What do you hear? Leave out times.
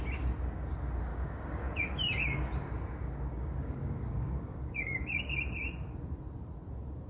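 Birdsong.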